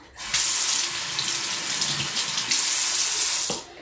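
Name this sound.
water tap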